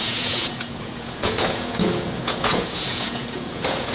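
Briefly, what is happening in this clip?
Automated oil filter production machinery running: irregular metallic clanks and knocks from the press and can-handling equipment, with several short bursts of compressed-air hiss and a steady machine hum underneath.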